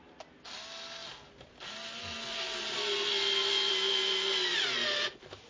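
Cordless drill-driver driving a wood screw into a wooden door frame: a short burst of the motor whine, then a longer run that slows and drops in pitch near the end as the screw seats.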